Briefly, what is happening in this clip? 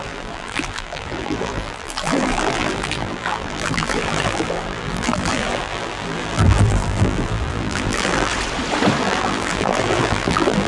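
Kayak paddling through rippling creek water: the water rushes and splashes, and the paddle strokes make small clicks and drips.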